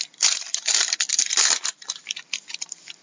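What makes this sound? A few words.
foil wrapper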